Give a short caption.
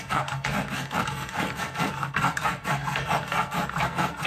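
Handsaw cutting a thin wooden strip in a plastic miter box, in quick back-and-forth strokes.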